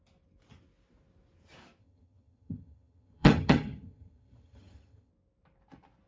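A hammer tapping a glue-coated wooden cap into a screw hole in the side of a wooden bench: a light knock about two and a half seconds in, then two sharp strikes in quick succession. Small handling knocks come before and after.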